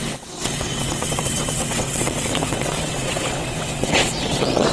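Air valves being unscrewed from the inflatable air poles of a camper-trailer annex: fabric rustling and small plastic clicks of handling, two sharper clicks about three and a half and four and a half seconds in.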